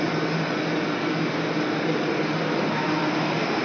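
New York City subway train standing at the station platform with its doors open, running a steady droning hum with a constant low tone.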